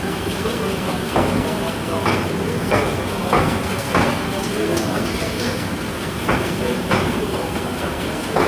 Different sounds in the wood workshop. You hear the ventilation, someone chiselling at a block of wood, a bandsaw, a nail gun, and voices.
Recorded on ZOOM H1
Nice, France, 4 November 2014